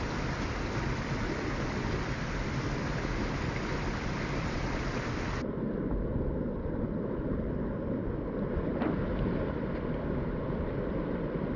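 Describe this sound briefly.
Creek water rushing over and below a weir, a steady low rush with wind buffeting the microphone.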